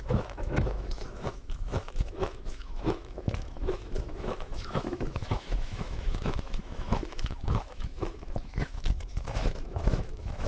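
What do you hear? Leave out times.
A person biting into and chewing a block of frozen shaved ice: a dense, continuous run of crisp crunches and crackles.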